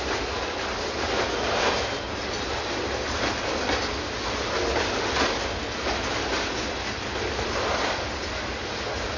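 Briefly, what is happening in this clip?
Freight cars of a CSX manifest train rolling past, their steel wheels clacking over rail joints at irregular intervals over a steady rolling noise.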